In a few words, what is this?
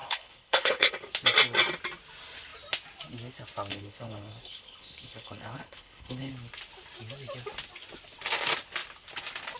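chicken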